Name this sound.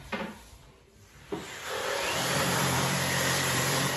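power tool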